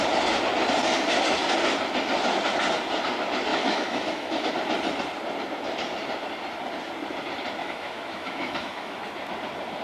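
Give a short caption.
Wheels of a container freight train clattering over the rail joints as the last wagons pull away.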